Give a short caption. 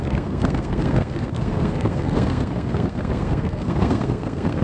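Wind buffeting the microphone over the steady rumble of a vehicle driving at highway speed.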